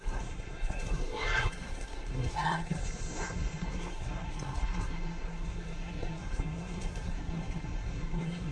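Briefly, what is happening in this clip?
Steady drone inside a moving bus, engine and road noise with a constant low hum, and faint voices of passengers in the background.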